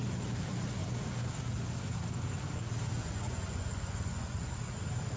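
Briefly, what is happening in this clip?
Steady low hum under an even hiss, with a thin high whine held throughout.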